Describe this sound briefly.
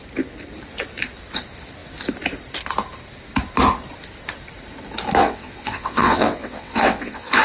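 Crunchy biting and chewing of a crumbly white piece of berry mochi, with the microphone held right at the lips: sharp crunches and crackles.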